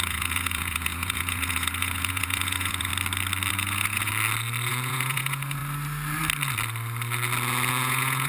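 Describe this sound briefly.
Lambretta cut-down scooter's two-stroke RB20 engine heard from on board while lapping.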